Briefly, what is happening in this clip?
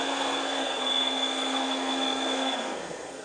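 Electric blower motor blowing air into a long plastic tube, running with a steady high whine over a low hum.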